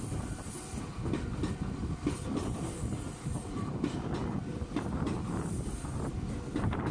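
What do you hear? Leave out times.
Meitetsu Panorama Super electric train pulling out and running past below, its wheels rumbling and clattering over the rail joints, with short bursts of high hiss.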